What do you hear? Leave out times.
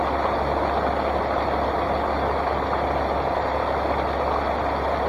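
Outboard motor on a small flats skiff running at high speed over a steady rush of wind and water.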